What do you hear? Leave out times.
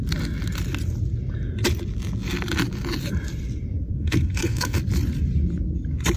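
Small high-carbon-steel survival shovel (4Patriots Ready Shovel) dug by hand into dry forest soil.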